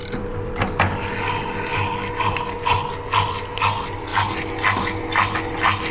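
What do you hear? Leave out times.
LG front-loading washing machine running with a steady hum while water gushes and splashes out of its opened drain-filter opening onto the floor.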